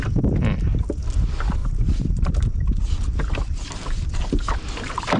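Steady low rumble of wind and water around a small boat, with scattered knocks and splashes throughout.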